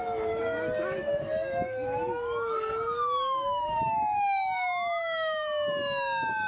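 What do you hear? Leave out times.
Two megaphone sirens wailing at once, loud.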